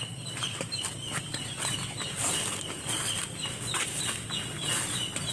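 Outdoor ambience of footsteps and rustling through grass and dry banana leaves, with scattered sharp clicks, and birds calling in the background.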